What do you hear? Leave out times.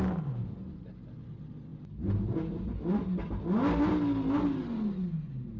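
Lamborghini Huracán's V10 engine revving.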